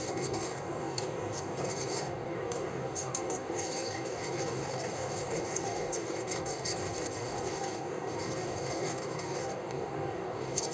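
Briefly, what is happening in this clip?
Metal fork beating egg with chopped vegetables in a plastic bowl.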